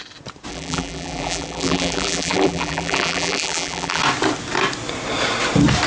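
Scattered light clicks, taps and rustles of small metal tools and clamps being handled on a workbench, getting busier in the second half.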